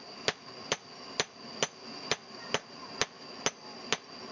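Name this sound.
blacksmith hammer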